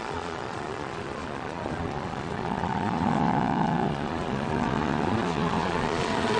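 City road traffic: cars running past on the street beside the sidewalk, one louder about two and a half seconds in and another building near the end.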